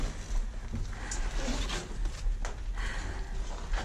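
Scuffing and rustling of shoes, clothing and a backpack against rock as climbers work up a narrow slot, over a steady rumble of camera handling, with two sharp knocks about a second and a half apart.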